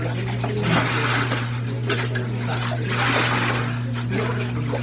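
Water splashing and sloshing in a plastic basin during hand washing, in bursts about a second long, over a steady low hum.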